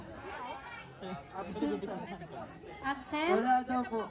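Voices and chatter from the audience in a cinema hall, with a louder voice speaking near the end.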